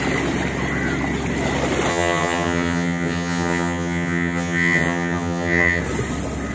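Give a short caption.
Steady low hum of a boat engine across open water, with wind and lapping water.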